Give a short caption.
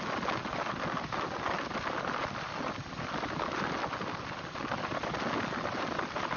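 Steady rush of wind noise over the microphone of a motorcycle under way, with no engine note standing out.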